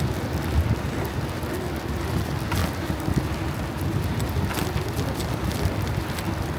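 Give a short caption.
Wind buffeting the microphone of a bicycle-mounted or handheld camera while cycling, a steady low rumble. A few faint clicks are scattered through it.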